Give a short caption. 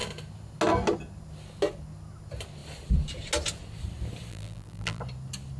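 Clicks, knocks and clatter of objects being handled and set down on a small table while an electric takoyaki plate is set up.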